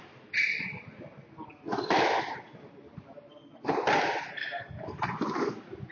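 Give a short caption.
Indistinct voices of people talking nearby, with scattered sudden knocks and thuds.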